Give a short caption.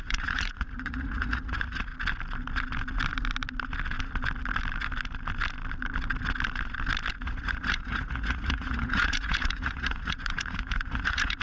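Mountain bike riding over a loose gravel track: a constant rumble of wind and tyre noise on the camera, with a steady stream of irregular clicks and rattles from stones under the knobbly tyres and the shaking bike.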